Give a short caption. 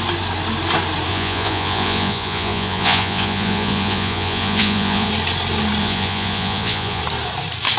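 Case 580K backhoe loader's four-cylinder diesel engine running under load, its speed dropping and picking back up a couple of times as the loader drives through brush.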